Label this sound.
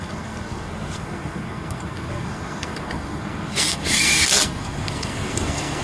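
drill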